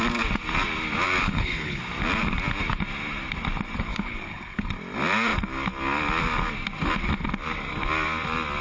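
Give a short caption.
Dirt bike engine being ridden hard, revving up and dropping back again and again as the throttle opens and closes through the gears, heard from the rider's helmet camera.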